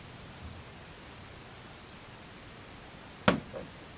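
Steady faint hiss, broken about three seconds in by one sharp click and a softer knock just after it, as power is connected and the 12 V LED module lights up.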